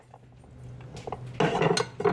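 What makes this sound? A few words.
knife chopping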